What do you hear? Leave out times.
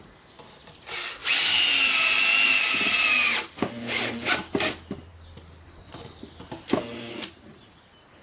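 Cordless drill driving screws through a pre-drilled plate into a driftwood root: several short trigger bursts and clicks.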